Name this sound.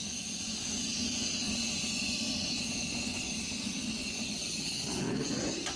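stove lighting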